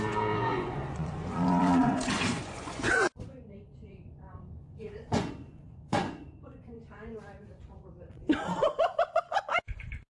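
Calf mooing, with a long drawn-out moo around one and a half to two and a half seconds in. Then the sound drops to a quiet stretch with two sharp clicks, and near the end a rapid run of sharp pulses, about eight a second.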